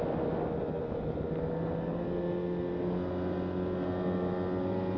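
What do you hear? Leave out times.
Snowmobile engine running steadily under throttle, heard from the rider's seat.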